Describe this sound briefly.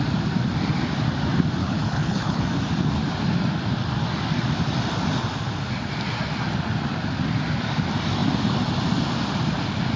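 Steady wind rumbling on the camera microphone, mixed with the wash of the sea at the shore.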